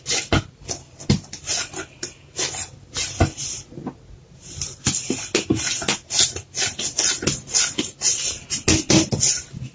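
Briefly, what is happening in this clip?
Hands kneading a stiff ball of maida dough in a glass bowl.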